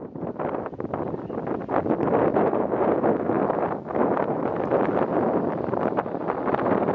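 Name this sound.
wind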